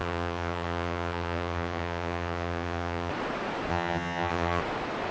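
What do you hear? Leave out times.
Steady outdoor rushing noise of wind and open air.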